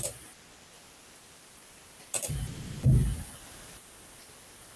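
Sharp clicks over a computer microphone, such as a mouse or keyboard: one just after the start and one about two and a half seconds in. The second is followed by a deeper, muffled sound lasting about a second.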